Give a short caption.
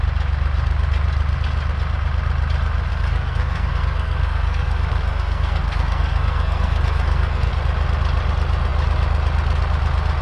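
Valmet 359D tractor's three-cylinder diesel engine running steadily as it pulls a seed drill across the field.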